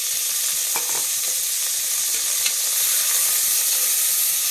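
Sliced small onions and green chillies sizzling in hot sesame oil in an aluminium pressure cooker, with a steady frying hiss. A steel spoon stirs them, scraping and clinking against the pot a few times.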